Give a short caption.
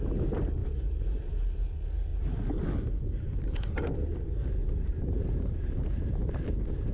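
Heavy wind buffeting the microphone while riding a cyclocross bike, a dense low rumble with scattered clicks and rattles from the bike over rough ground.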